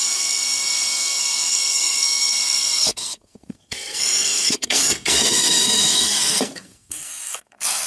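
Cordless drill boring cable holes through the plastic wall of an electrical enclosure. It runs with a steady whine, stops abruptly about three seconds in, then starts again in several shorter runs with brief pauses between them.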